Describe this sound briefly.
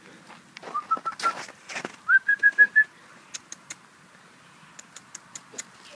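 A person whistling to call a puppy.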